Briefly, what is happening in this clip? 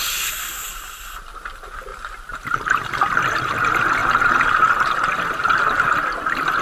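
Scuba diver breathing through a regulator underwater.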